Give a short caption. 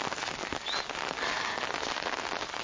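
Pouring rain falling steadily: a dense, even hiss of many small drop impacts close to the microphone.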